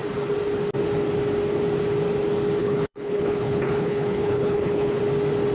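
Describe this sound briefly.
Grizzly G0513X2BF 17-inch bandsaw running steadily with a 1-inch bimetal blade.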